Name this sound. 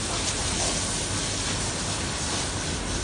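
ambient noise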